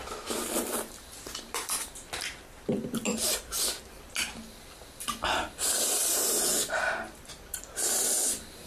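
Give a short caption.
Close-up eating sounds of passion fruit pulp being sucked and slurped from the shell and off a spoon: a series of separate hissing slurps, with a few sharp clicks between them.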